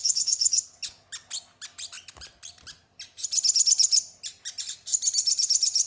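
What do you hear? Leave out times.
Male olive-backed sunbird (sogon) singing: bursts of rapid, high-pitched chips and trills, repeated several times, with short pauses between them.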